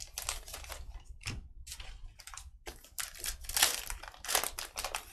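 Irregular rustling and crinkling of baseball card packs and cards being handled and opened.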